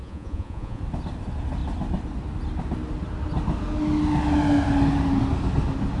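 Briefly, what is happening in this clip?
Birds chirping faintly over low background noise.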